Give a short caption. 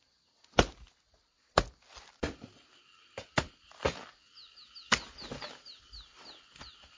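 Fallen banana trunks and dry banana leaves being chopped with a large knife and torn apart by hand. Rustling swells come first.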